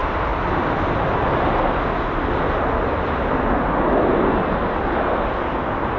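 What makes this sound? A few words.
jet engine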